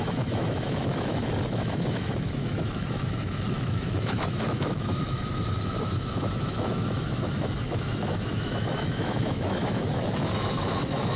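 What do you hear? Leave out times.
Kyosho Mini Inferno 1:16 electric RC buggy at speed: a loud rush of tyre and wind noise with a thin whine from its brushless motor and gears that slowly rises and falls in pitch.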